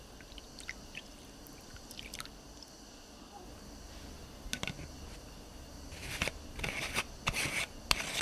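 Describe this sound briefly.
Aluminium screw cap being twisted onto a plastic bottle.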